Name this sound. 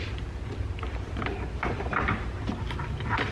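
clutch master cylinder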